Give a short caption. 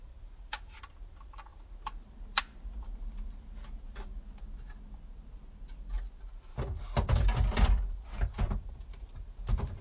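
Car radio head unit being refitted into a stripped dashboard: scattered clicks and knocks of connectors and the metal case against the dash frame.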